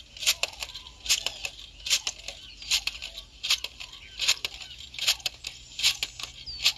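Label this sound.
footsteps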